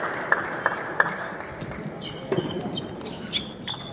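Table tennis ball clicks: a steady run of light ball bounces about three a second for the first second, then the irregular knocks of a rally between bat and table, with shoes squeaking on the hall floor.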